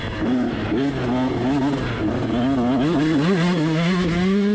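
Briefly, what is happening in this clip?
GasGas 125cc two-stroke motocross bike engine running hard at race pace.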